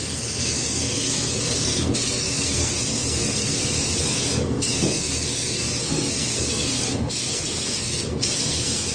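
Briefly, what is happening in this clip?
Gravity-feed spray gun hissing steadily as it atomises paint with compressed air.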